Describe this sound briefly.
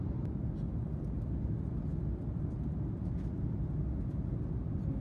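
Steady low cabin noise of a jet airliner in flight, heard from inside the cabin.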